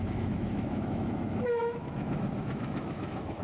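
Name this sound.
diesel train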